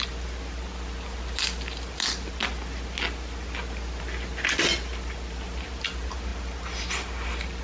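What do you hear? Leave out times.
Eating sounds: a wooden spoon and chopsticks clicking and scraping on a parchment-lined wooden plate, with chewing in between.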